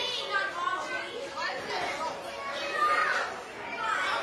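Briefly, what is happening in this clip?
Many children's voices at once, chattering and calling out over one another.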